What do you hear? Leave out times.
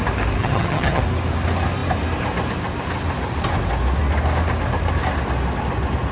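Heavy diesel earthmoving machinery running under load. Its low engine note steps up and down several times, with scattered metallic knocks and clanks over a steady mechanical din.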